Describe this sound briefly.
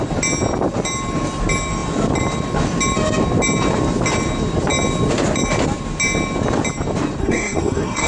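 Passenger train running along the track, heard from an open-sided car: a steady rumble of the cars with wheels clicking irregularly over the rail joints.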